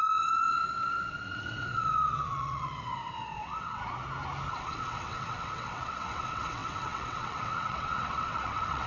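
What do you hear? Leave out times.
Emergency vehicle siren.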